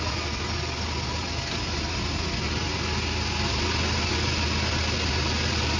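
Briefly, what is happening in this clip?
Homemade band sawmill running steadily, its blade sawing a large trembesi (rain tree) timber.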